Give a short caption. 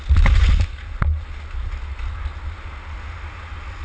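Handlebar-mounted camera on a downhill mountain bike descending at speed: steady wind buffeting and low rumble from the tyres on asphalt and paving, broken by sharp knocks and rattles as the bike hits bumps.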